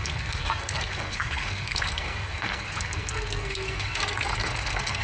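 Water trickling and lightly splashing in a stainless steel basin as hands swish lettuce and cucumbers through it, with scattered small drips and splashes.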